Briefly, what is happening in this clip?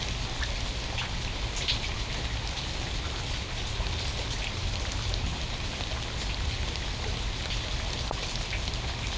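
Steady rain falling, with many small drop ticks close to the microphone over a low steady rumble.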